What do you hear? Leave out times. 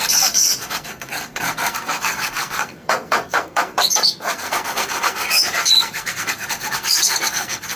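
Caged budgerigars and other small pet birds chirping and chattering in bursts of short, high calls.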